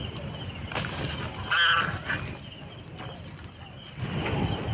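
A single short animal call with a wavering pitch about two seconds in, over faint outdoor background noise.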